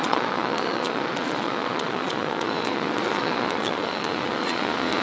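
Steady hum of road traffic, with light, irregular small clicks over it.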